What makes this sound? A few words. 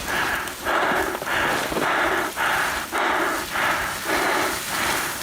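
breathing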